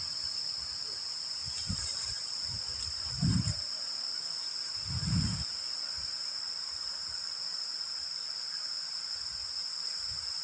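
Steady high chorus of night insects, broken by low wind rumbles buffeting the microphone about three and a half seconds in and again just after five seconds.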